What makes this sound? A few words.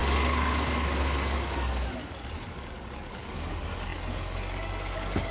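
garbage truck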